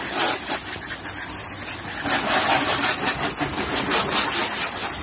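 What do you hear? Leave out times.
Water spraying hard from a hose nozzle onto a car's body, wheel and the concrete beneath, rinsing off soap.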